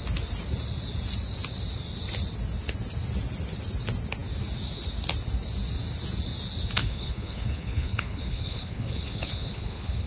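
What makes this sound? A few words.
insects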